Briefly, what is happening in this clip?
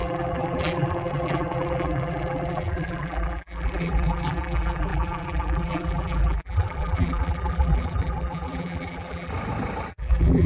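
JCB 3DX backhoe loader's diesel engine running, breaking off briefly several times.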